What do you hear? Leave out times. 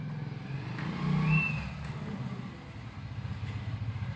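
Puppies growling as they play-fight.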